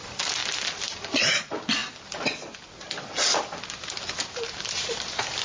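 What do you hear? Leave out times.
Clear plastic evidence bag crinkling as a woman handles the jacket inside it.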